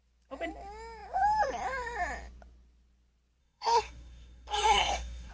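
A child's voice making drawn-out, wavering whines in two bursts, the first about half a second in and the second about three and a half seconds in.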